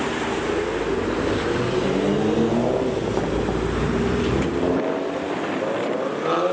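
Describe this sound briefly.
A stream of cars passing close by one after another. Their engines rise in pitch as they accelerate, again and again, over constant tyre and engine noise.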